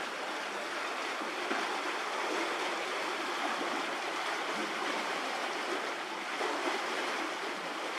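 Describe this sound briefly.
Steady rushing noise with no separate calls, knocks or voices.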